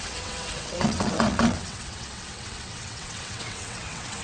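Thick tomato sauce sizzling steadily as it fries down in a pan. A wooden spatula scrapes and knocks against the pan in a short flurry about a second in.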